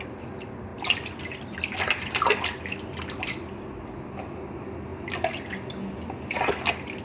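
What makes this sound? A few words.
water splashing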